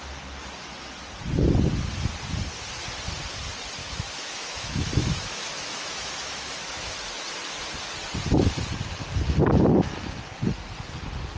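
Wind buffeting the microphone outdoors: a steady hiss broken by irregular low rumbling gusts, the strongest near the end.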